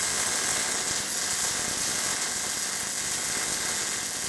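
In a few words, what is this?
welder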